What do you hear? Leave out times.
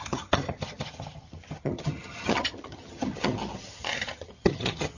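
Stainless-steel stovetop whistling kettle whistling at the boil, a steady high tone that steps up slightly in pitch.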